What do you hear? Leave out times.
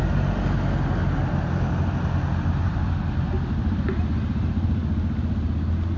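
A motor vehicle's engine idling steadily, a low, even hum.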